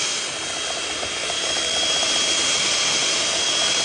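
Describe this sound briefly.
Electric hand mixer beating a thick creamy filling in a bowl: a few sharp knocks first.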